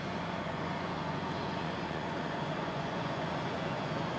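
Diesel locomotive engine working hard under power, a steady low drone that slowly grows louder as the train approaches.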